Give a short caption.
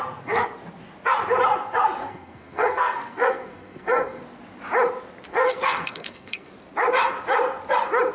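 Two dogs, a Norwegian Elkhound and a young golden retriever mix, in rough play with repeated short barks and yips that come in quick clusters throughout.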